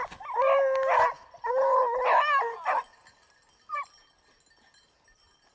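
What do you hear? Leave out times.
Young Griffon Bleu de Gascogne hounds baying.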